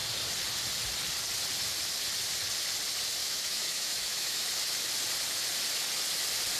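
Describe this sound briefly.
Heavy rain pouring down in a dense, steady hiss.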